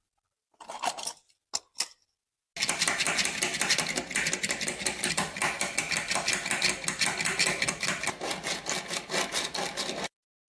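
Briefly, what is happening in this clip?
Small sharp clicks, taps and brief scrapes as a die-cast Tomica Lamborghini Aventador SVJ toy car is handled and set down among cardboard boxes.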